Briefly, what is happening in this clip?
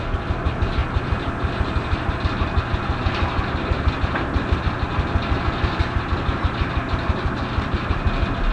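Rumely OilPull Model E tractor's slow-running two-cylinder kerosene engine working under belt load, with a steady, even exhaust beat.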